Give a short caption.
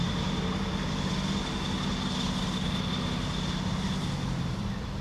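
Ship's diesel engines running steadily with a low drone.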